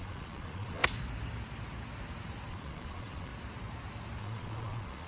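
A golf club, a pitch wedge, striking a ball off the fairway turf: one sharp click about half a second in. A steady low background rumble runs underneath.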